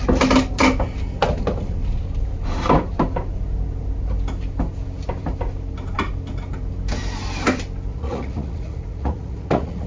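DeWalt cordless drill running in short bursts as it drives screws into a wooden drawer box, with clicks and knocks of the wood being handled; a sharp knock about two and a half seconds in is the loudest sound.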